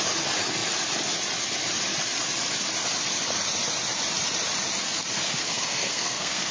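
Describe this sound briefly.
A small waterfall pouring over a rock lip into a shallow stream pool, splashing steadily.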